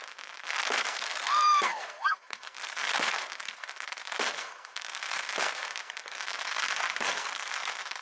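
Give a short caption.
Fireworks display.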